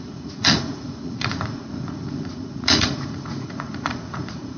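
Sharp clicks of computer input at a desk: two louder clicks about two seconds apart, with a few fainter ticks between them, over near silence.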